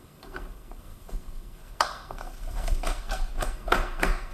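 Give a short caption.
Scattered light metallic clicks and taps of a small precision screwdriver and screws on a 2015 MacBook Pro's aluminium bottom case as its screws are taken out.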